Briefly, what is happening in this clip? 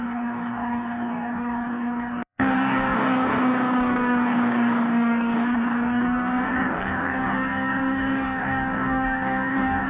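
Motorcycle engine running at cruising speed, its pitch slowly rising and falling with the throttle through a run of bends, over a steady rush of wind.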